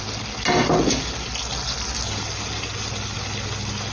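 Fried chicken pieces sizzling and simmering in tomato gravy in a pan, with a sharp clatter of a utensil against the pan just over half a second in, followed by two lighter knocks.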